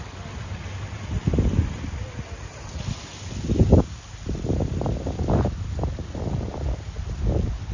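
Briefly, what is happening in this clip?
Wind buffeting the microphone outdoors.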